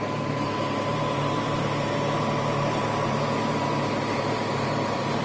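Steady mechanical hum with a faint high whine over it.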